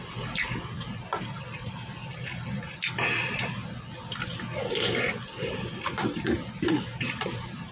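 Metal spoon clinking and scraping in a stainless steel bowl as food is scooped and eaten: scattered sharp clinks, a few in the first half and a quicker cluster near the end, with softer eating sounds between.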